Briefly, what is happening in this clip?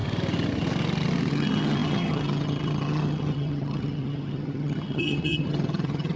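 Royal Enfield Bullet 350's single-cylinder engine running steadily under the rider in dense traffic, while other vehicles' horns honk again and again.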